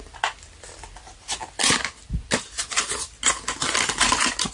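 Fingers opening a small cardboard product box and working at its flap: a string of short paper scrapes and clicks. The sharpest comes about two seconds in, and a busier run of rustling follows near four seconds.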